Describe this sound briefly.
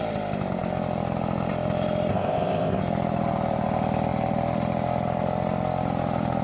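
Two-stroke STIHL chainsaw with a long bar, cutting into a log and revved up and down in about five bursts, each rising and falling in pitch.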